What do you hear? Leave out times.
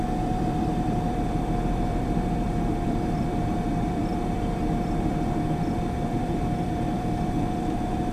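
Steady noise inside a stopped vehicle, a low rumble under a constant single-pitched hum.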